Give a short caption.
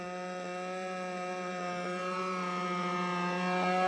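RC speedboat's engine running flat out at a steady high pitch, growing louder as the boat comes close.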